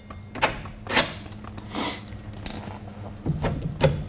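Scattered light clicks and knocks of metal suspension hardware being handled as the bolt holding the tie rod joint to the spindle is taken out, with a metallic ring dying away at the start. A faint steady hum sits underneath.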